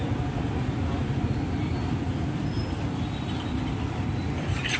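Steady low rumble of street background noise, with a short sharp clink near the end.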